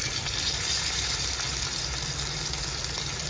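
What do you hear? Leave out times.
Marinated tuna steaks sizzling as they fry in hot oil in a frying pan.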